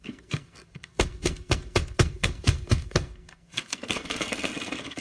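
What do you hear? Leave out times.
Dyson vacuum run in short spurts over carpet.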